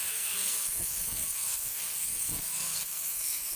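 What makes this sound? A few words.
angle grinder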